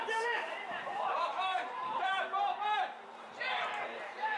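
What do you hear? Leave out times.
Footballers shouting and calling to each other across the pitch during live play, with now and then a sharp knock of the ball being kicked.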